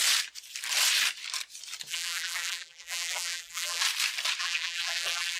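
Newspaper masking, stiff with paint overspray, being torn and peeled off a car window by hand: crinkling and ripping paper in a series of short rips about a second apart.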